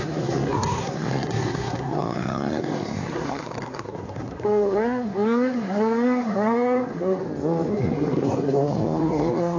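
Motorcycle engine revving: four quick throttle blips about four and a half seconds in, each rising and falling in pitch, then the revs climb slowly and are held before cutting off shortly before the end.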